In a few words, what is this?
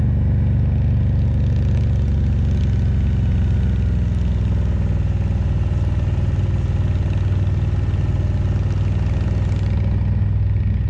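motorcycle engine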